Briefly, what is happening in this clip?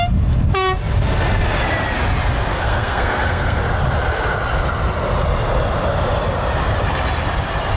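Freight train passing.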